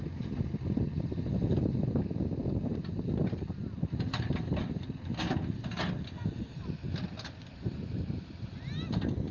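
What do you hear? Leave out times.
JCB 3DX backhoe loader's four-cylinder diesel engine running steadily under load as the backhoe arm digs soil.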